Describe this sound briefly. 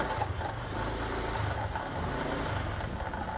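Motor scooter engine running at a low, steady speed while riding.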